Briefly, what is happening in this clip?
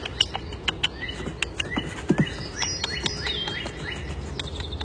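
Woodland ambience: birds chirping in short repeated calls and falling notes, with scattered sharp clicks and snaps throughout.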